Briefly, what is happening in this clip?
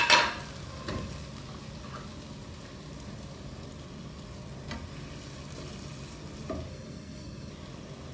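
A silicone spatula scooping cooked baingan bharta out of a non-stick pan and onto a ceramic plate: a few sharp scrapes and knocks.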